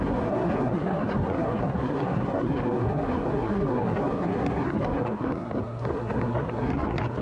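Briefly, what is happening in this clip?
Wind buffeting the microphone of a REWACO RF-1 LT turbo trike under way, with its engine running underneath.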